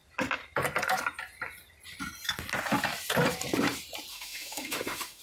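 Light clicks and knocks of metal fittings being handled as an angle grinder that is not running is freed from its bent steel clamp on a wooden arm, followed in the middle by a longer rustling scrape as the grinder is worked loose and lifted off.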